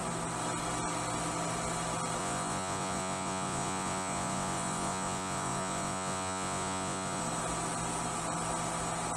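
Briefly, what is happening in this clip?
CNC milling machine spindle running with a steady high whine while a small pointed engraving cutter engraves lettering into a 52100 tool-steel coin die.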